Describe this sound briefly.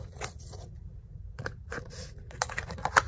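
Slime being squeezed, pressed and pulled by hand, giving irregular crackling, tearing and popping sounds that come in clusters with short pauses between.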